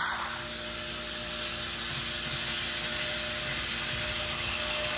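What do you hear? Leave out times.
HO scale Sydney Trains Tangara model running on its layout.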